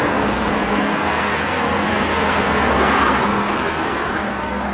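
Road traffic noise from vehicles on the road, rising to a peak about three seconds in as one passes, then fading, over a steady low engine hum.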